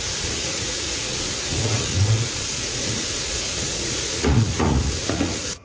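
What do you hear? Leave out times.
Tap water running steadily into a kitchen sink while greens are rinsed.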